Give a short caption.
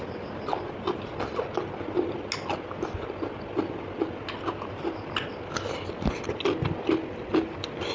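Eating sounds: chewing.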